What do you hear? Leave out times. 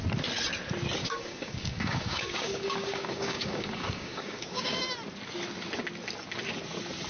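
Goats and sheep of a herded flock bleating now and then, with scattered clicks and knocks throughout.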